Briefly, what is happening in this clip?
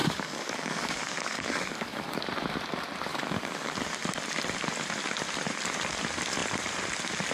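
Steady rain pattering on a nylon poncho shelter and wet leaf litter, a dense crackle of countless drops.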